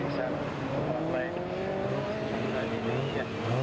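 Engines of several small autograss racing hatchbacks being driven hard as they pass on the dirt track, their pitch climbing gradually as they accelerate.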